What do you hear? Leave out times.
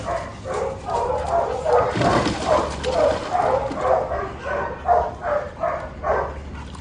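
Chow chows barking and yipping over and over in play.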